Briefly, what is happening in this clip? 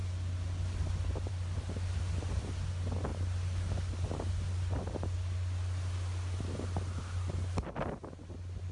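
Hurricane-force wind gusting over the microphone as a heavy, steady low rumble, with buffeting knocks.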